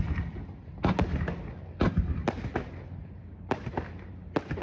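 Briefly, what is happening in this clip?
Fireworks display: a steady run of shell bursts booming one after another, each bang trailing off.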